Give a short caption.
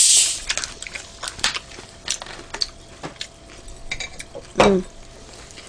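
Eating sounds from a bowl of cold noodle soup: small clicks of chopsticks and dishes.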